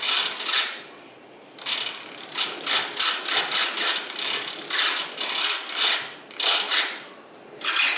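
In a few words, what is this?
mechanism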